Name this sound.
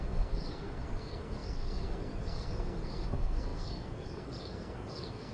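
chirping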